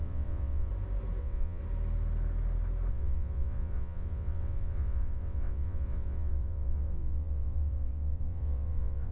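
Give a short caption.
A vehicle's engine and road noise during a drive: a steady low rumble with a held engine note.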